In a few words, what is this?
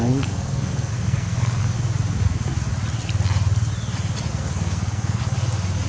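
engine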